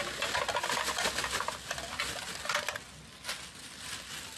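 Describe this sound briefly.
Plastic bag crinkling and rustling in quick crackles as food is shaken out of it into a metal pot.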